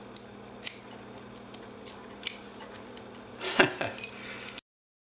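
Thin metal tool scraping and clicking inside the keyway of a Yale shutter padlock as the keyway is cleaned out: a few sharp metallic clicks spaced apart, then a quick flurry of clicks near the end, after which the sound cuts off abruptly.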